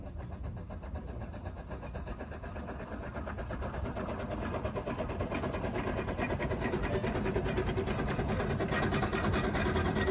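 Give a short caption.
Narrow-gauge passenger carriage running behind a steam locomotive, heard from on board.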